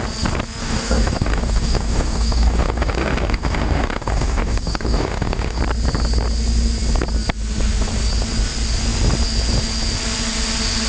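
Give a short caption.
F550 hexacopter's electric motors and propellers whining steadily as it flies, heard through the onboard GoPro, their pitch shifting now and then with the throttle. A heavy low rumble runs underneath.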